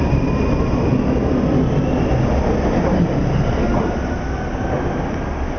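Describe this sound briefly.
Munich U-Bahn train pulling out of an underground station and accelerating past, with a rising whine from its electric traction motors over the noise of its wheels on the rails.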